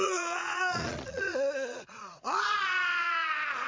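An anime character's voice crying out in two long, drawn-out groaning wails, the second held for over a second with a slowly falling pitch.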